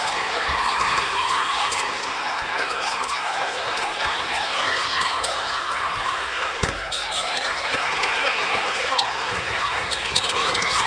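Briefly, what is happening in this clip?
Live basketball game sound on a hardwood court: the ball being dribbled, sneakers squeaking, and voices from players and the arena crowd.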